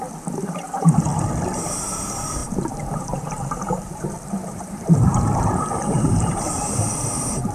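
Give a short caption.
Scuba diver breathing through a regulator underwater: a hiss on each inhale.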